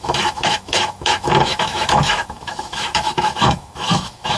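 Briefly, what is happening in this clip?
Quick, repeated scraping and rubbing strokes as paint is worked by hand across a painting surface without brushes.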